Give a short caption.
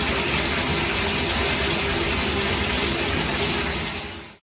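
Bathroom sink tap running steadily as a face is washed and rinsed.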